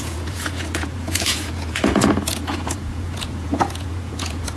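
Glossy pages of a hardcover book being flipped by hand: a few short paper rustles and taps, the loudest about two seconds in, over a low steady hum.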